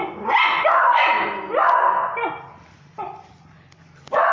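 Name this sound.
dog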